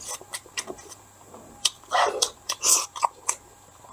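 Close-miked wet chewing and lip smacks of a person eating a sauce-soaked boiled egg, in irregular clicks and short smacking bursts.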